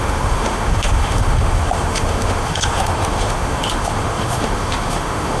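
Close-miked chewing of a mouthful of noodles, with small wet mouth clicks scattered throughout.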